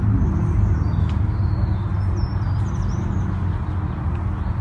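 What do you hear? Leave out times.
Outdoor ambience: a steady low rumble.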